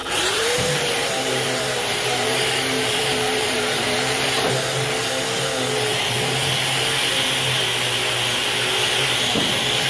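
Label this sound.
angle grinder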